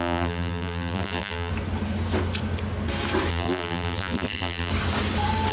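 A metal spoon clinking and scraping against ceramic plates and bowls while eating: several light clicks spread over a few seconds, over a steady low hum.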